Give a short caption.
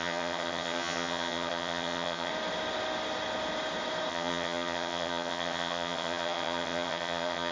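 Steady hum of running electric machinery with several high, unchanging tones, with a few faint clicks.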